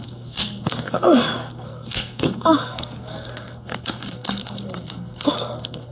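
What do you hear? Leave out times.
Plastic wrestling action figures being handled and knocked together: a few scattered sharp clacks.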